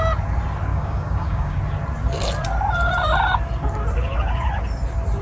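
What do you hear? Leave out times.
A flock of domestic hens clucking and calling.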